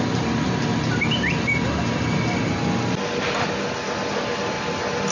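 A horizontal cylinder-honing machine runs with a steady hum that drops away about three seconds in. A bird chirps briefly about a second in, and metal parts clink a couple of times as cast brake cylinder bodies are handled.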